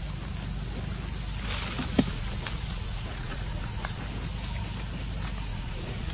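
Steady high-pitched drone of insects in the forest, two unchanging pitches held throughout, over a low rumble. A single sharp click about two seconds in.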